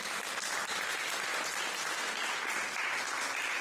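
An audience applauding, the clapping breaking out at once and keeping up at an even level.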